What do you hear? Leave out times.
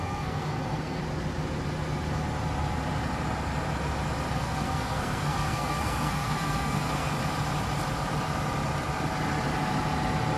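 BMW E46 320's two-litre inline-six engine idling steadily.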